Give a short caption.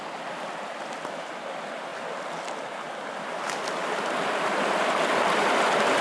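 Mountain stream rushing over boulders and small cascades, a steady rush of water.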